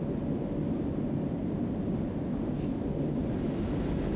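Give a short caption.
Triumph Scrambler 900's parallel-twin engine running steadily at low revs as the bike rolls slowly through an underground car park, a low rumble.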